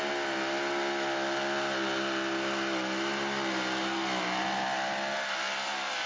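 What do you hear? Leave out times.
Big-inch pulling-truck engines at full throttle during truck-pull runs.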